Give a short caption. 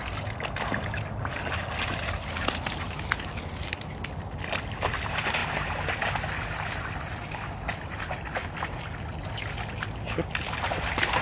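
A golden retriever puppy wading and splashing through shallow pond water.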